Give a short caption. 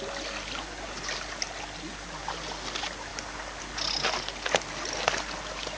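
Small wooden boat being poled through a reed marsh: water moving around the hull, with scattered knocks and rustles from the pole, hull and reeds.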